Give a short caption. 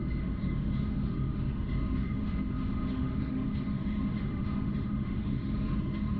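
EMD E9 diesel streamliner locomotives pulling a passenger train past, a steady engine drone with train noise.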